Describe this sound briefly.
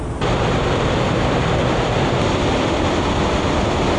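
Churning, rushing river water below a dam.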